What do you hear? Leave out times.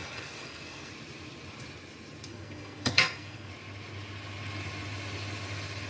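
Chicken pieces sizzling in a nonstick frying pan as they cook in their own released juices, stirred with a metal spatula whose scrapes and taps on the pan come as scattered sharp clicks.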